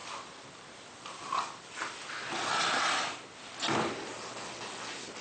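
A few light knocks, a scrape lasting about a second, then one sharp knock about three and a half seconds in, as a toddler handles and bumps the frame of a table on a tile floor.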